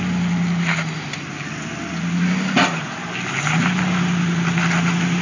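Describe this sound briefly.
Engine of a lifted Jeep Grand Cherokee crawling over rock.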